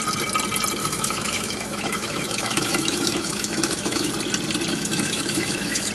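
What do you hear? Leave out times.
Warm milk-and-cream creamer poured in a steady stream from a metal saucepan through a plastic funnel into a glass bottle.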